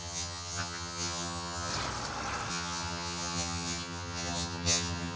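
Low vehicle-like engine rumble that builds about halfway through over a steady low hum, with a few short crunching clicks near the end, typical of footsteps on gravel.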